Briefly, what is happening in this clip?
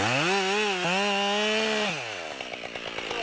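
Husqvarna 572 XP two-stroke chainsaw cutting into a log.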